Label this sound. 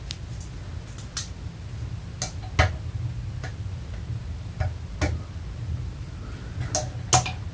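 magnetic pick-up tool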